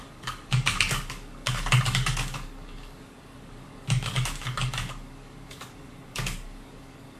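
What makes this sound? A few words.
computer keyboard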